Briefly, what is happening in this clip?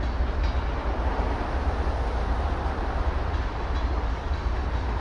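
Norfolk Southern diesel locomotives running as the train moves through the yard, a steady low rumble.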